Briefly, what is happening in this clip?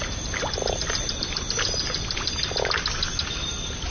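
Forest ambience: scattered short bird chirps and a high insect drone over a steady hiss.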